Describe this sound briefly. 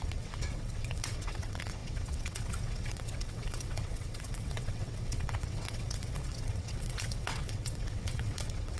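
Wood fire crackling in a fireplace: scattered small snaps and pops over a low steady rumble, with a few sharper pops.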